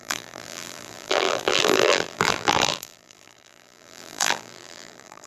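Hard objects being handled: a few sharp clicks and knocks, with two short bursts of scraping clatter about one and a half and two and a half seconds in.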